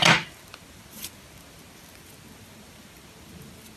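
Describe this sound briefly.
Handling noises as paper cord is tied into bows by hand.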